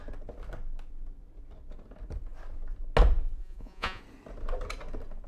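Plastic clicks and knocks of a robot vacuum's brushes being removed and handled, with one sharp knock about two and a half seconds in and a smaller click about a second later.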